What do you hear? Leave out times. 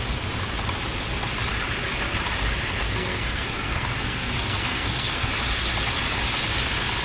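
Long model freight train rolling past close by: a steady rushing clatter of many small wheels on the track.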